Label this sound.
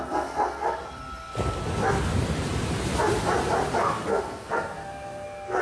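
dog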